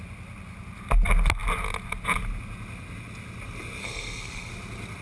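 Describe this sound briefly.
ATV (quad) engine running while under way.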